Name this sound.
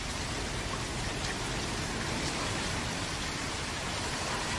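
rain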